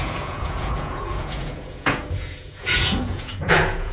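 Kone lift car's stainless-steel sliding doors running shut with a low rumble, meeting with a thump about two seconds in. Further brief knocks follow near the end.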